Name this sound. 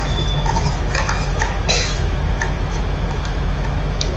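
computer mouse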